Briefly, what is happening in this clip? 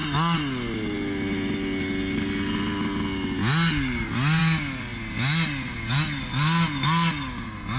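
Two-stroke gas engine of a Losi DBXL 1/5-scale RC desert buggy, revving up and down over and over as the throttle is worked.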